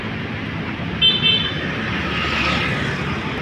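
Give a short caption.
Steady road traffic noise from passing cars.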